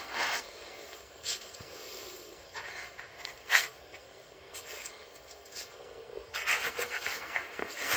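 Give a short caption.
Hands working a tonearm part free of a cut-foam packing insert in a cardboard box.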